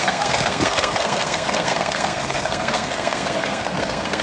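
Hooves of a column of Household Cavalry horses on the road, a dense, steady patter of many overlapping clip-clops.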